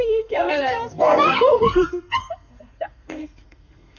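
Street dogs whining and yelping: long wavering whines in the first second, a louder rough outburst from about one to two seconds in, then a few short yips.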